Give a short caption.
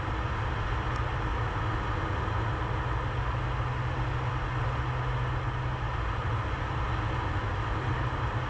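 Air Tractor 502XP's Pratt & Whitney PT6A turboprop engine and propeller running steadily at flight power, heard from inside the cockpit as a loud, even drone.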